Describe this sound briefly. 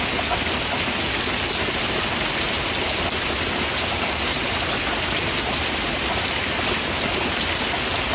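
Heavy rain falling steadily in a forest: a dense, even hiss dotted with countless small drop ticks, unchanging throughout.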